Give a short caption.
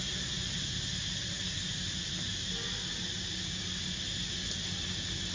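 Steady high-pitched insect chorus droning without a break, over a low rumble, with a few faint clicks.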